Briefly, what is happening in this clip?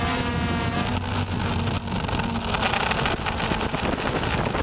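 RC Logger NovaX 350 quadcopter's motors and propellers whirring right beside the onboard camera's microphone, over a steady rush of air. The pitch of the motor whine drifts up and down.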